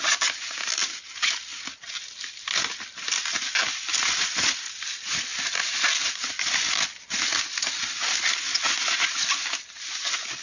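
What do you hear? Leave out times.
Plastic bubble wrap being crinkled and pulled away by hand as a small toy is unwrapped.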